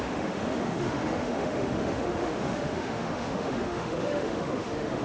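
Steady wash of noise during a swimming race: splashing from breaststroke swimmers mixed with spectator crowd noise, with no single sound standing out.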